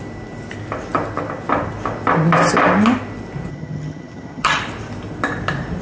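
Wooden spoon stirring soaked oats and dates in a glass bowl, clicking and knocking against the glass in an irregular run of taps, with one sharp knock about four seconds in.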